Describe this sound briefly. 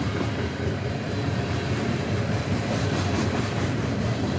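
Mixed freight train of tank cars, boxcars and covered hoppers rolling past close by: a steady loud rumble of steel wheels on rail with rapid clicking as the wheels pass over rail joints.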